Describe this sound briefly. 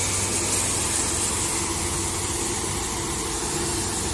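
Claas Lexion combine harvester and a New Holland tractor pulling a grain trailer at work in the field: a steady diesel engine drone with a low hum.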